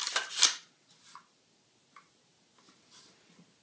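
Handling noise from a rifle being gripped to test finger room in its new polymer trigger guard: a quick flurry of clicks and rustles in the first second, then a few faint taps.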